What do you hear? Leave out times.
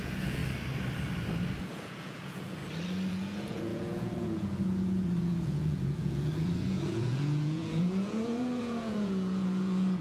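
Off-road 4x4 engines running under load on a grassy climb.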